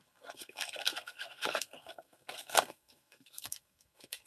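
Trading card packs in foil wrappers and a cardboard card box being handled: scattered crinkling rustles and light knocks, with a sharper knock at the very start and another about two seconds in.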